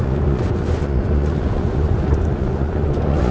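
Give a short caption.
Motorhome engine running as the vehicle pulls slowly up a steel ferry loading ramp, tyres rolling over the ribbed plates, heard from inside the cab.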